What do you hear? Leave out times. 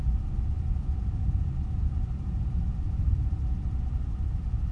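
Steady low rumble with a faint, even whine and light hiss: the background noise picked up by a night-vision trail camera's microphone, with no animal sound in it.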